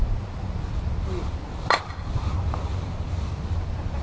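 A 2015 Miken Freak 52 composite slowpitch softball bat hitting a 44/375 softball: a single sharp crack about two seconds in. The bat is still being broken in, with about 200 swings on it.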